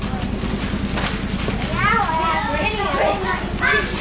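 Children's high voices calling and chattering outdoors, with bursts in the middle and just before the end, over a steady low hum.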